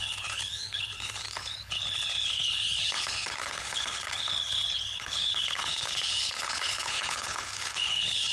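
Fireworks: several high, wavering whistles from shells rising, with dense crackling pops from about two and a half seconds in.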